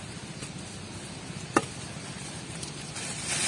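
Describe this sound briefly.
A small hand hoe digging in forest soil among dry leaf litter.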